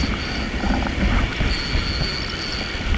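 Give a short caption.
Wind rumbling on a furry microphone windscreen over the wash of river-mouth water and surf, with a faint high whine coming and going throughout.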